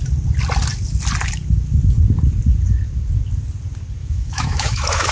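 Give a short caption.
Shallow water sloshing and splashing in several short bursts as someone moves through it, over a steady low rumble.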